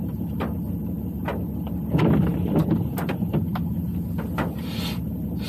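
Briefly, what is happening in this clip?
Car cabin noise while driving in the rain: a steady low hum of engine and tyres.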